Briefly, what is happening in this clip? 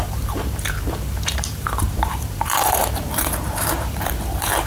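Close-up chewing and crunching of crispy fried macaroni snack, with sharp crackles as the pieces are bitten and chewed.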